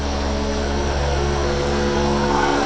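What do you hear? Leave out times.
Medevac helicopter taking off and climbing overhead: steady, loud rotor and turbine noise, its engine tones shifting in pitch as it moves.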